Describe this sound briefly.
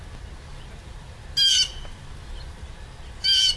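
Blue jay calling.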